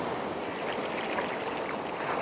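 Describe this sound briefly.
Steady rushing noise of surf and wind buffeting the microphone.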